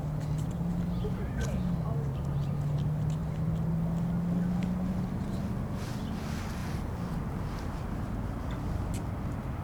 University Hill, Boulder, CO, USA - Wednesday Afternoon
Walking home from the hill I hit a hot spot where I started hearing a variety of various noises.
February 2013